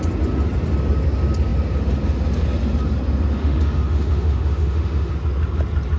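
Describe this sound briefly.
GE B40-8 diesel locomotives running close by.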